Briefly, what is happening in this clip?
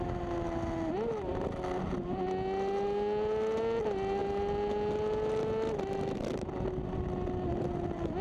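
Honda CBR600RR inline-four sport-bike engine through a Two Brothers aftermarket exhaust, ridden along a road. The engine note climbs and falls with the throttle and steps sharply several times as gears change.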